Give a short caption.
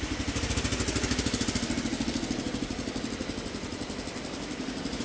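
Motorcycle engine running in street traffic, with a fast, steady exhaust pulse.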